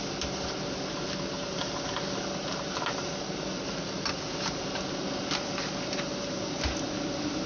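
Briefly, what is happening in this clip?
A screwdriver and small screws clicking and tapping against a thin metal hard-drive mounting bracket as the screws are backed out and set down.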